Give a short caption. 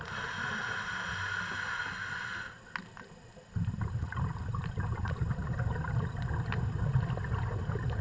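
Underwater scuba regulator breathing.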